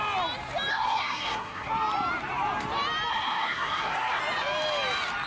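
A crowd of spectators shouting and cheering, many voices overlapping one another.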